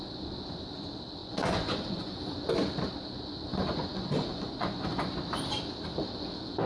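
Clicks and knocks of a 3D printer's top cover panel being handled and pried at by hand, with a sharp knock about one and a half seconds in, a scatter of lighter clicks, and a heavier knock near the end.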